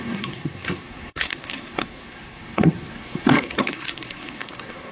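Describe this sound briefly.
Cleaver chopping braised pig's head meat on a wooden chopping block, a series of sharp knocks.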